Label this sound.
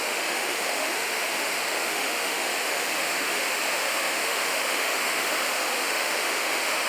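waterfall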